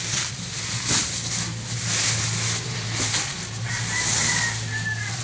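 Large woven sacks being lifted and set down on a vehicle's cargo floor: rustling and scraping of the sack fabric, with one sharp thud about a second in, over a steady low hum.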